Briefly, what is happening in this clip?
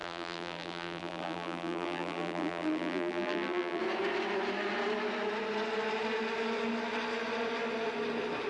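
A pack of late model stock cars racing around a short oval, their V8 engines running together.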